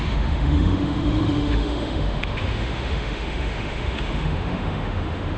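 Jaguar XKR coupé's supercharged V8 pulling away and driving off, a steady low engine rumble mixed with street traffic, its note briefly rising about half a second in.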